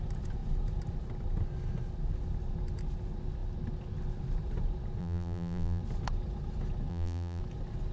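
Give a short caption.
Dacia Duster driving slowly along a bumpy forest dirt track, heard from inside the cabin: a steady low engine and tyre rumble with a constant hum, and scattered light knocks and clicks over the rough ground.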